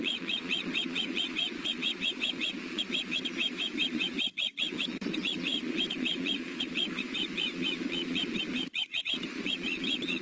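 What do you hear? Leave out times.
Juvenile ospreys food-begging: a continuous run of rapid, high, repeated chirping whistles from several young birds at once.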